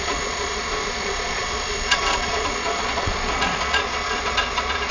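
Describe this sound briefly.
Rotary floor buffer running with a 100-grit sanding screen, scuff-sanding a cured epoxy floor: a steady motor hum under a scrubbing hiss.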